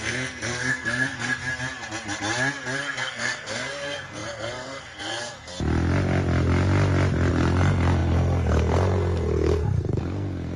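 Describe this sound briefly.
Dirt bike engines revving up and down in quick throttle blips.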